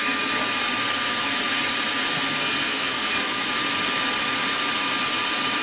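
Milling machine spindle running steadily, with a thin steady whine, while a centre drill spots a hole in a steel conrod blank.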